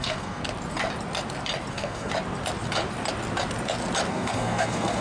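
Carriage horse's shod hooves clip-clopping on street pavement as it walks, a few irregular steps a second.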